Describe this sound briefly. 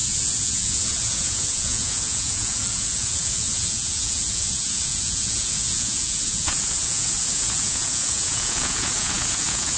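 Steady, high-pitched hiss of air from spray-painting equipment, unchanging in level.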